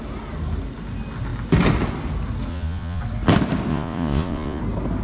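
Fireworks going off: two sharp bangs about two seconds apart, then a fainter pop.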